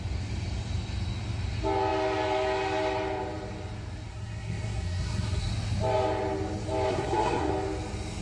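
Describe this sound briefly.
Nathan K5LA five-chime horn on a CSX ET44AH locomotive blowing a grade-crossing sequence as the train approaches.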